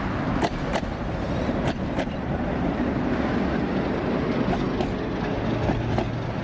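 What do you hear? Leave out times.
Tatra trams running along their track, with the wheels sending out scattered sharp clicks and clanks over the rails, against steady road traffic noise.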